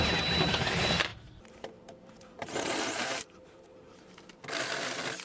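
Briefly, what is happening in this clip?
DeWalt cordless drill spinning a step drill bit in the drilled holes of an aluminum storm door, deburring them.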